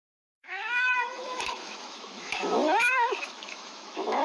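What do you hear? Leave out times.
A cat yowling in about four long, wavering meows, one rising steeply in pitch, with a few sharp clicks between the calls.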